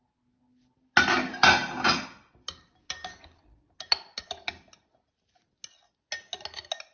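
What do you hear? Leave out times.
Metal spoon scraping and clinking against a glass mixing bowl as a couscous salad is stirred.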